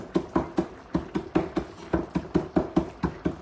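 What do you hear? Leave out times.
Kitchen knife chopping fresh parsley on a wooden cutting board.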